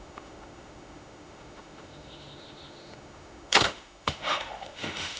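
A bow shot: one sharp crack of the released string about three and a half seconds in, a short click just after it, then rustling and brush noise.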